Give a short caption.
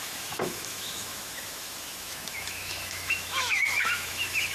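Wild birds chirping outdoors.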